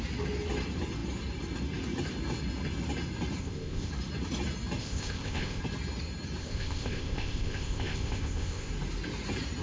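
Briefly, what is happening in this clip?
Freight train of open gondola wagons rolling past: a steady loud rumble with the wheels clicking over the rail joints.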